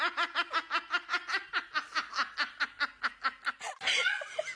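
A person laughing in a fast, high-pitched, even run of "ha-ha-ha", about seven laughs a second, that breaks off about four seconds in. A shorter, different voice sound follows near the end.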